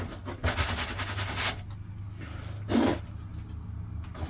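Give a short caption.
Repeated, irregular hammer strikes on a chisel driven into the rusted sheet-steel cargo floor pan, breaking it away at its spot welds.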